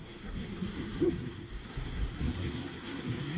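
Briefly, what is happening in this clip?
Sea waves washing and surging over shoreline rocks, with wind buffeting the microphone in an uneven low rumble.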